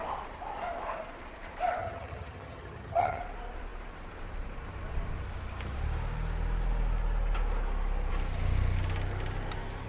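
A dog barking a few short times in the first few seconds, then a motor vehicle's engine rumbling low as it passes for several seconds, over steady street noise.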